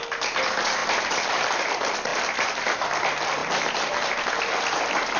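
A group of people applauding, many hands clapping in a steady dense patter that starts abruptly at the beginning.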